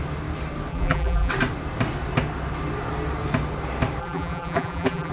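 A sparrow pecking its beak against window glass: a string of sharp, irregular taps, about nine in all, some in quick pairs.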